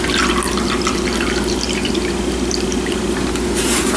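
Clear liquid pouring from a plastic gallon jug into a glass measuring cup, a faint trickle and splash as the cup fills. A short, louder burst of noise comes near the end.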